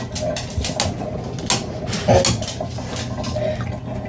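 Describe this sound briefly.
Light-up bath bomb fizzing in a tub of water: irregular small pops and crackles.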